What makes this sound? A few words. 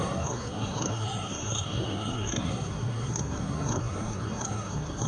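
insect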